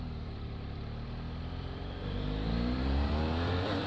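BMW F800GS parallel-twin engine pulling away at low speed, then accelerating with rising pitch from about two seconds in and getting louder, with a brief dip in pitch near the end.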